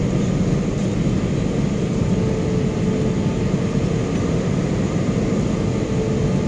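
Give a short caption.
Cabin noise inside an Airbus A320-family airliner, heard from a window seat over the wing: the turbofan engines run steadily under a constant rush of air.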